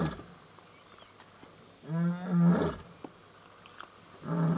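Lion roaring: three deep, loud calls about two seconds apart, the middle one longer and in two parts. Crickets chirp steadily and faintly behind.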